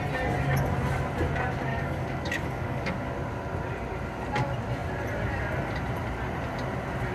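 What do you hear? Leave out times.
Onboard ride noise of the MIA Mover, a rubber-tyred automated people mover, running along its guideway.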